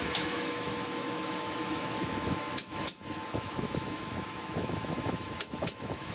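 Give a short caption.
Sharp knocks and taps of tools on metal parts, about eight of them and irregularly spaced, some in close pairs, over a steady machine hum.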